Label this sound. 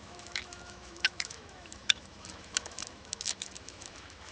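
plastic bag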